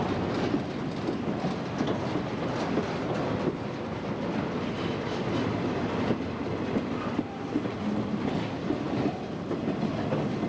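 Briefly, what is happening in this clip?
Double-stack container well cars rolling past on steel wheels, a steady rumble with irregular clicks and clacks over the rail joints.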